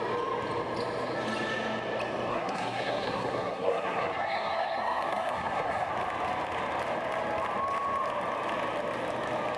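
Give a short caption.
Spectators and players in a gymnasium during a volleyball rally: many voices shouting and calling at once, with a few sharp thuds of the ball being struck, over a steady low hum.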